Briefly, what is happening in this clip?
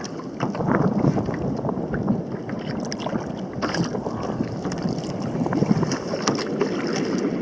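Wind buffeting the microphone and small waves slapping and splashing against a fishing kayak's hull on choppy sea.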